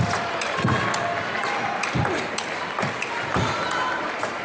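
Table tennis rally: the ball clicking sharply and quickly off bats and table, several strikes a second, with a few low thuds from the players' footwork on the court floor.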